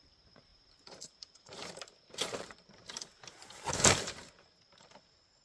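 Footsteps and rustling on a split-bamboo platform, then a heavy woven sack of harvested corn dropped onto the bamboo slats with a thud about three and a half seconds in.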